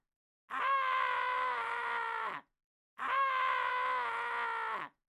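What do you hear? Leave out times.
Man screaming a long 'aah'.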